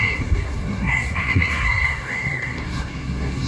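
A rooster crowing: a call ends just as the sound begins, then one long crow about a second in that falls slightly at its end.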